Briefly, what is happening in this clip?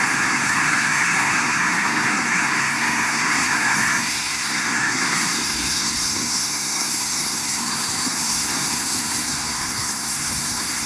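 Eurocopter EC135 air-ambulance helicopter running up on the ground.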